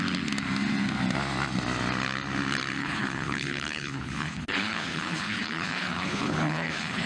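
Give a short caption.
Motocross bike engines revving hard and dropping back over and over as riders race past, with the pitch climbing and falling through the gears. The sound jumps abruptly a few times.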